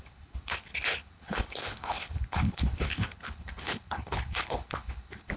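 Homemade slime being squished and stretched by hand, giving irregular small clicks and crackles.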